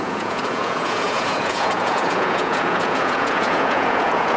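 Small rail vehicle, the 15 inch gauge one-third-size tram, running along its track: a steady rolling rumble of steel wheels on rail with a clickety-clack of clicks that comes more often and slightly louder in the second half.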